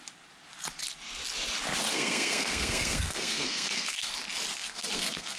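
Rustling and scraping as a sambar stag's hide is worked loose with a knife, with a low thump about halfway through and a run of sharp ticks from the blade near the end.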